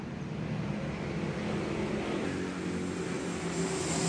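A vehicle engine running steadily, a low even hum that grows slightly louder toward the end.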